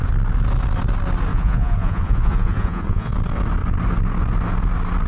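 A car engine running at steady low revs under steady road and wind noise, as from a car rolling along slowly.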